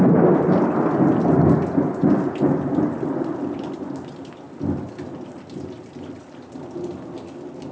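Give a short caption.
Thunder.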